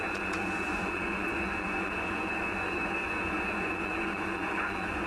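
Steady band-noise hiss from the speaker of an Icom IC-756PRO III transceiver receiving single-sideband on the 17-metre band, with no station coming through. There is a faint click about half a second in.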